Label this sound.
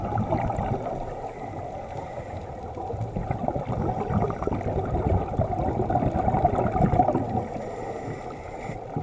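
scuba bubbles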